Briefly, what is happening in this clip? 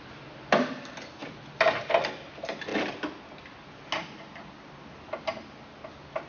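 Irregular clinks and knocks of metal parts and a screwdriver being handled while a telecom equipment chassis is taken apart by hand.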